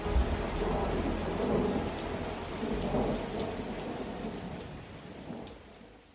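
Rain with rolling thunder, a storm ambience with a louder thunder peak about half a second in. It fades out to silence near the end.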